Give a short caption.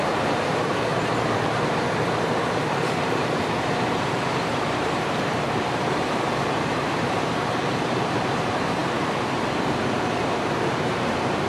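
KiHa 125-400 series diesel railcar idling at a standstill, its engine giving a steady, even drone.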